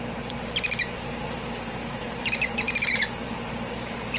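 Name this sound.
animal chirps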